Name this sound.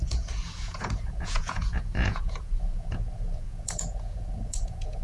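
computer mouse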